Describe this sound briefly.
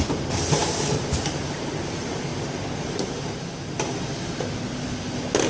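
Automatic sticker labeling machine running: a steady mechanical noise of conveyor and drive.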